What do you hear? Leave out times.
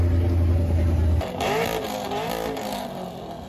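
Car engines at a car meet.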